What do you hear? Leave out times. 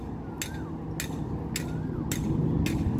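Road traffic beside a beachfront promenade.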